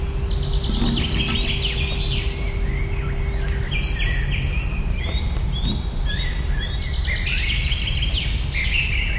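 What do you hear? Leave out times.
Many birds chirping and singing at once, short repeating calls overlapping throughout, over a low rumble.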